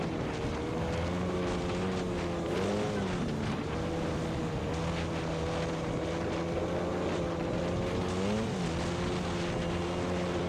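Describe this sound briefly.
ATV engine running steadily under throttle, heard from the rider's seat, its note dipping briefly and climbing back up several times as the throttle is eased and reapplied.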